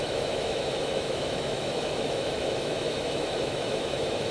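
Steady flight-deck noise inside an Airbus A319 cockpit in descent: an even rush with faint high steady tones and no sudden sounds.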